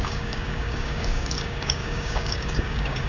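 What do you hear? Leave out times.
A person chewing a soft turkey-and-mayo sandwich close to the microphone.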